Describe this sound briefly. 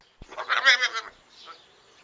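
A goat bleating.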